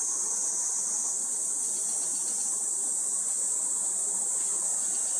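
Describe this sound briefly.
Insect chorus: a steady, high-pitched drone that does not let up.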